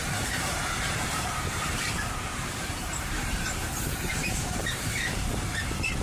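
Train rolling past on the track, with wheels clattering and squealing on the rails. The rail noise drops away abruptly at the very end as the train clears.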